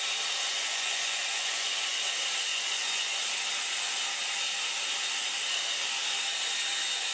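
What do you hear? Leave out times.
Handheld hairdryer running steadily on a wet watercolour wash to dry it: a loud, even rush of air with a faint high whine.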